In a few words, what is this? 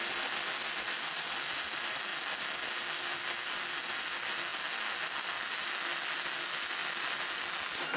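welder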